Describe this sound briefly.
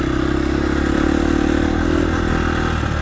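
Dirt bike engine running under changing throttle as the bike is ridden, pitch rising and falling.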